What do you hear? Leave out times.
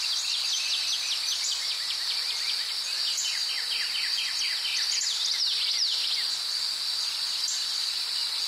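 Outdoor insect and bird ambience: a steady high-pitched insect drone.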